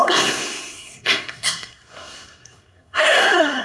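A woman's breathy, falling exclamation in dismay, a couple of short breathy puffs, then a second falling gasp-like sigh near the end.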